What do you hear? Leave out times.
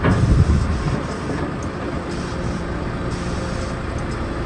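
A roughly 30-year-old Komatsu PC210 hydraulic excavator's diesel engine running steadily under load as the machine crawls up onto a steel lowboy trailer deck, pushing with its boom.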